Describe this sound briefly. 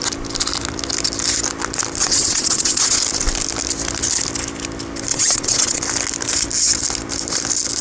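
Foil wrapper of a trading-card pack being torn open and crinkled.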